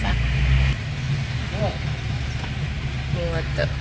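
Car engine and road rumble heard inside the cabin, heavier in the first second and then steady. Brief voices come near the end.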